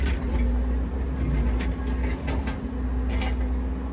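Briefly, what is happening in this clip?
Earth-moving machine's engine running steadily, a low rumble with a constant hum. Sharp clanks and knocks come now and then, about a dozen in all, some in quick pairs.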